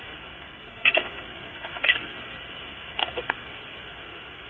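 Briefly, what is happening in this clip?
Steady hiss of the nest-box camera's microphone.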